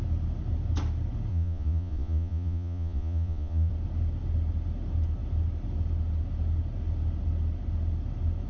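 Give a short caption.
Off-road Jeep engine working up a steep rocky trail: a deep, steady low rumble.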